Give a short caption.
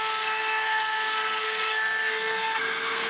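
Router in a router table running at full speed with a steady high whine, cutting grooves along a red cedar test board.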